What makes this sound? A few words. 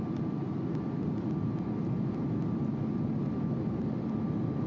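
vehicle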